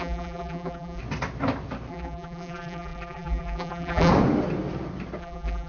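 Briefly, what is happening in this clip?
Kitchen handling noises.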